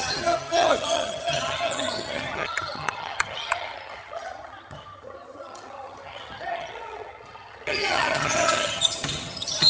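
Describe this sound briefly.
Basketball game in a gym: a ball bouncing on the hardwood court amid players' and spectators' voices.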